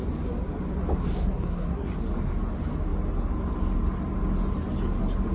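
Cabin sound of a ZiU-682G trolleybus on the move: a steady low rumble with a thin, steady whine above it, and one short click near the end.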